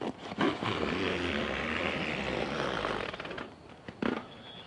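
A blade slicing in one long upward stroke through heavy vinyl sheeting stretched over a hoop coop, giving a steady scraping tear for about three seconds. A short knock follows near the end.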